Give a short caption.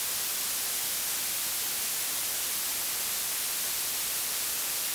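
Loud, steady static hiss, an even noise brightest in the treble, unchanging throughout.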